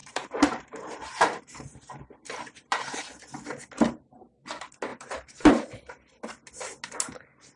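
Irregular clicks and rustles of the case's front-panel USB and audio connector cables and their plastic plugs being handled over the motherboard, with one sharper click a little before five and a half seconds in.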